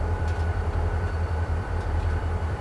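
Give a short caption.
Norfolk Southern diesel locomotive idling: a steady low engine throb with a steady high whine above it.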